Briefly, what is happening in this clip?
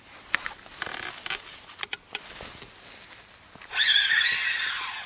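Fishing tackle being handled at the waterside: scattered clicks, taps and scrapes of rod, reel and gear.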